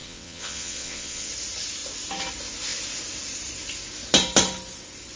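Floured beef short ribs searing in hot oil in a Dutch oven over medium-high heat, a steady sizzle. A little past four seconds in come two sharp clacks a quarter second apart as metal tongs turn the ribs in the pot.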